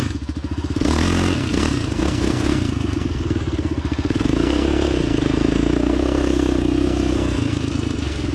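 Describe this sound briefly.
Yamaha Raptor 700 sport quad's single-cylinder four-stroke engine running under load while being ridden on a dirt track, its revs rising and falling several times through acceleration and turns.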